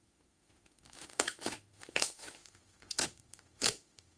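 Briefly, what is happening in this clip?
Glossy slime being kneaded and squeezed by hand, giving irregular sharp wet pops and crackles in clusters.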